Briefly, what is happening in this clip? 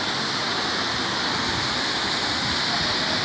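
Steady rush of an artificial waterfall, water pouring over a concrete spillway into the pool below.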